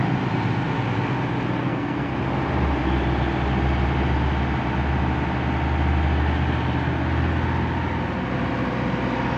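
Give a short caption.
Komatsu PC75UU-3C compact excavator's diesel engine running steadily while the boom and arm are worked.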